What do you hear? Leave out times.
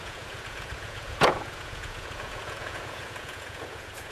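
Lucas swing-blade sawmill's engine running at a low idle, with three sharp knocks of sawn boards being stacked.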